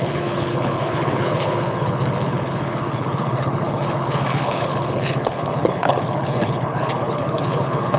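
A knife cutting a watermelon into wedges on a wooden board, with two sharp knocks about half a second apart a little past the middle, over a steady low hum.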